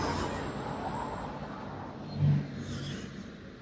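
Steady rushing noise, loudest at first and fading, with a brief low murmur about two and a half seconds in.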